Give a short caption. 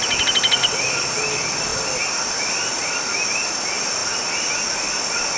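Insects buzzing in a steady high drone.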